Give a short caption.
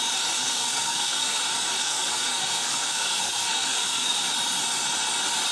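Brazing torch flame hissing steadily, with a faint whistle over the hiss, while heating copper refrigerant line joints.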